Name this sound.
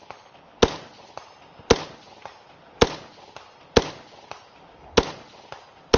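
rifle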